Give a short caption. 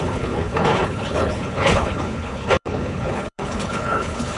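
Volvo tracked excavator's diesel engine running steadily under load, with crunching and cracking of wood debris as the arm tears into the house.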